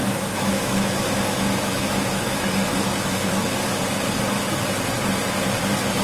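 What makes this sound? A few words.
kitchen appliance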